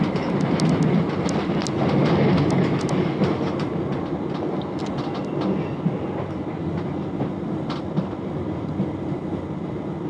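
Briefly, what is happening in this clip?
Interior sound of a c2c Class 357 Electrostar electric train running slowly: a steady low rumble of wheels on rail.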